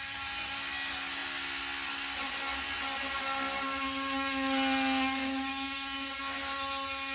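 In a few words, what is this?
oscillating multi-tool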